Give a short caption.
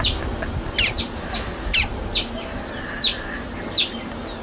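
Otter chirping.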